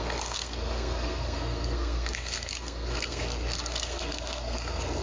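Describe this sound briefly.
Handling of a snap-closure sunglasses case and a clear plastic bag: scattered clicks and crinkling rustles over a steady low rumble.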